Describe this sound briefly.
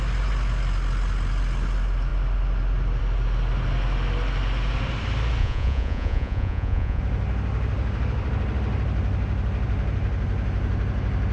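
HMMWV diesel V8 running steadily at idle, heard from inside the cab.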